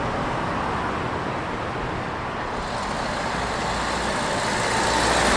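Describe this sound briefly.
Urban road traffic: cars running past on a city street.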